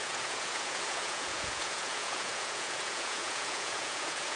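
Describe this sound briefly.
Small waterfall spilling down a rock chute into a pool: a steady rush and splash of falling water.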